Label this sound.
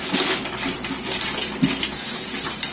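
frying eggs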